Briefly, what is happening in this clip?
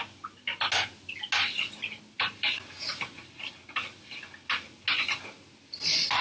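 A small spoon clinking and scraping against a mixing bowl of lemonade.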